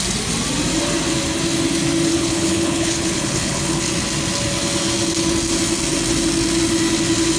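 An electric motor on an automatic seam welding machine hums at one steady pitch, rising to speed about half a second in, over a steady workshop background with a couple of faint ticks.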